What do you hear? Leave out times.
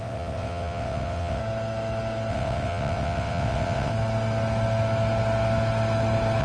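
Backpack leaf blower's small engine running steadily at one constant speed, growing gradually louder.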